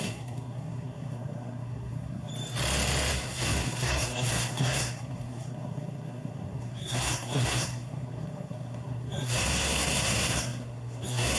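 Industrial sewing machine stitching in short bursts, about five runs with pauses between as the fabric is repositioned, over a steady low hum.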